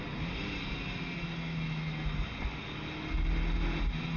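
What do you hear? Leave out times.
Mitsubishi Lancer Evo Tommi Mäkinen's turbocharged 2.0-litre four-cylinder engine heard from inside the cabin, under way on a track, its pitch rising and falling several times as it pulls and eases off. Bouts of low thumps run underneath.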